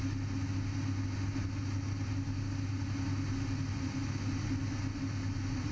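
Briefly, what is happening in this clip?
The Pratt & Whitney turboprop engine and propeller of a 750 hp Thrush crop duster running steadily in flight, heard from inside the cockpit as a loud, unbroken drone with a deep hum.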